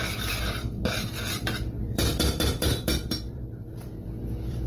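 Spoon stirring and scraping around a stainless steel saucepan of sauce, then a quick run of about five sharp clinks of the spoon against the pan about two seconds in.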